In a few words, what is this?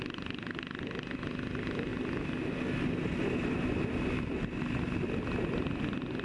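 motorcycle engine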